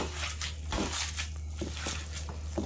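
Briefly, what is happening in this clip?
Gloved hand mixing sauced pulled pork in a disposable aluminium foil tray: scattered soft squishes of the meat and crinkles of the foil, irregular and uneven in loudness, over a low steady hum.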